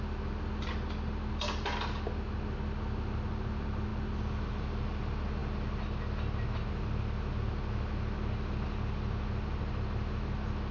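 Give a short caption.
Steady hum of running shop machinery with a constant low drone, over which a few light metallic clinks come from parts being handled inside an Eaton RTLO16913A truck transmission case.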